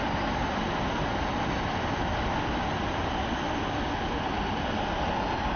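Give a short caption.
Tsukuba Express commuter train running underground, heard from inside the car: a steady rumble of wheels and running gear with a steady whine on top.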